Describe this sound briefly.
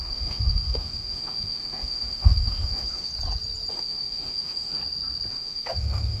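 A steady, high-pitched insect drone.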